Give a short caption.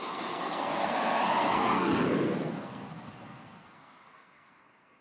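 A fixed-wing aircraft flying past.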